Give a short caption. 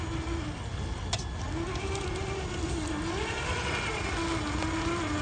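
Electric motor and gear whine of a Traxxas TRX-4 Defender RC crawler, rising and falling in pitch with the throttle as it crawls over rocks.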